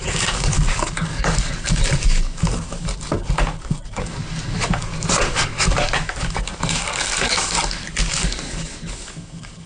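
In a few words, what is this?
shrink-wrap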